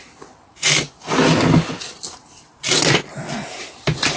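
Hands handling a plastic Mod Podge jar and twisting off its screw lid: several short knocks and a brief stretch of plastic scraping.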